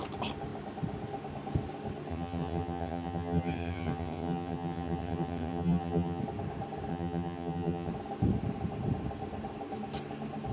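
Kitten giving one short, high meow about three and a half seconds in, over a steady hum and soft low thumps and taps.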